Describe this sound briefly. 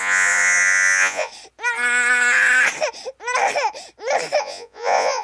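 Infant crying: three long, loud wails.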